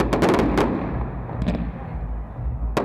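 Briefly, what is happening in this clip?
Aerial fireworks shells bursting overhead in sharp bangs.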